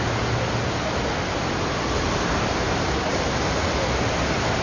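FlowRider sheet-wave machine's pumped water rushing up and over its padded surface in a steady, loud rush.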